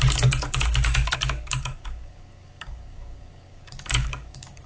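Typing on a computer keyboard: a quick run of keystrokes over the first two seconds, then a single key a little before three seconds and a short burst of keys around four seconds in.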